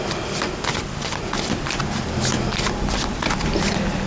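A deck of tarot cards being shuffled by hand, a quick, irregular run of short card flicks and slaps.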